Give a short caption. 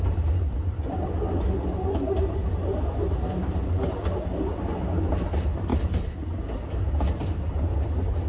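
Narrow-gauge forest railway train running along the track, heard from the driver's cab: a steady low rumble with frequent sharp clicks and clatter from the wheels over the rails.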